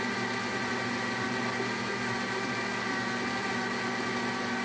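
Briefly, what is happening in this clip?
Blendtec high-speed blender motor running steadily with a constant whine.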